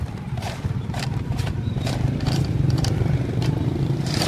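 Street noise: a nearby engine runs with a low rumble that grows louder about halfway through, under a series of irregular sharp clicks and clacks.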